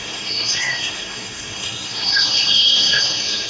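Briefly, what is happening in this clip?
Forest ambience.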